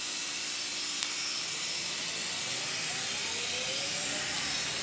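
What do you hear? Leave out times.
City bus interior: steady engine and road noise with a faint hum, and a few light rattles.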